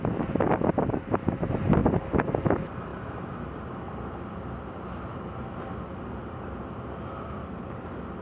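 An amphibious assault ship's heavy anchor chain clanking and rattling as it pays out from the hawsepipe onto the pier: a fast, irregular run of loud metallic knocks that stops about two and a half seconds in. After that only steady wind and harbour noise remains.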